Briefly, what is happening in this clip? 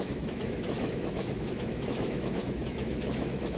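Twelve-car EMU3000 electric multiple unit passing close by: a steady rumble of steel wheels on the rails with faint repeated clicks as the cars roll over the track.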